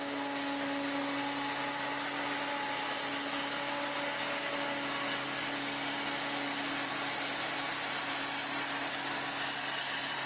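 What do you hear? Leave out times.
Tractor and loader wagon running close by, a steady engine drone.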